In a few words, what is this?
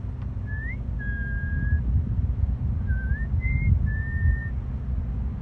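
whistling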